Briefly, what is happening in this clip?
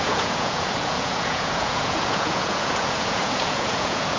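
Steady rush of river water washing against a rocky bank.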